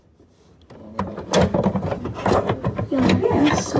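A series of sharp clicks and knocks over a light rustle, starting about a second in, with the loudest knocks about one and a half and two and a half seconds in.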